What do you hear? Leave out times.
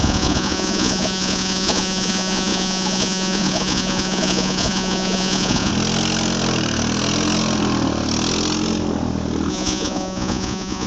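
Yamaha Grizzly 700 ATV's single-cylinder engine revving up and down over and over.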